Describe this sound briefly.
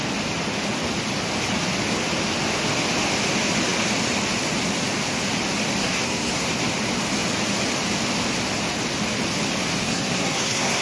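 Steady heavy rain drumming on a corrugated tin porch roof, a dense unbroken hiss and patter.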